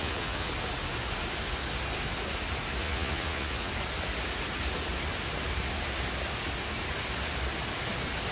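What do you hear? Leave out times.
Steady rain falling on leafy shrubs, an even hiss with no single drops standing out.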